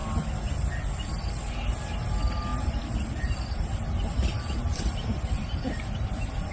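Outdoor bush ambience: a steady, high insect drone pulsing about three times a second, over a low rumble, with faint distant calls.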